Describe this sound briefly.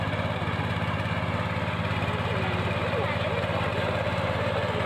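Small engine of a walk-behind power tiller running steadily as it churns a flooded paddy field.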